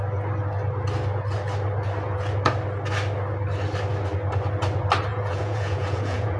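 A steady low hum, with a couple of light sharp taps and soft rustling as coconut laddus are rolled in desiccated coconut in a steel plate.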